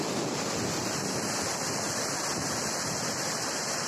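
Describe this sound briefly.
Steady rush of falling water.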